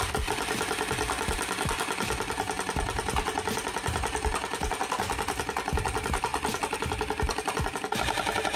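Electric M134-style minigun gel blaster firing in one long continuous burst, giving a fast, even rattle. A little after seven and a half seconds in, the rattle turns slightly brighter.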